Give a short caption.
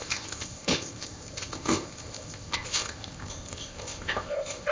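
Diced pork frying in a black wok with a light sizzle.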